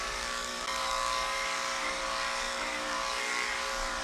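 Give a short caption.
Corded electric dog clipper with a number 5 blade running with a steady buzz as it shaves down a long, curly coat.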